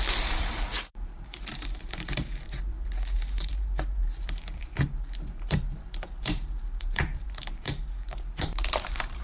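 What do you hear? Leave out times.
Hands squeezing, stretching and kneading slime, giving a run of small crackling clicks and pops.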